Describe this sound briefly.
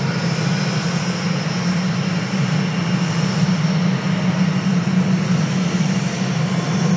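Military helicopter running close by.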